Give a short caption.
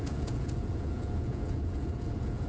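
Boeing 787-9 on its takeoff roll, heard from inside the cabin: its Rolls-Royce Trent 1000 engines at takeoff thrust and the wheels rumbling on the runway. It is a loud, steady, deep rumble with one steady tone held over it.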